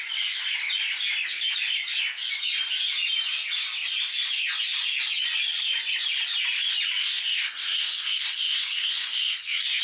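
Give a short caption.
Dense, continuous chatter of many birds chirping and squawking together.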